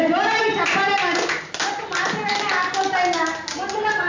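A small group applauding, irregular hand claps for about two and a half seconds, starting about a second in. A woman's voice through a microphone comes before the clapping and carries on under it.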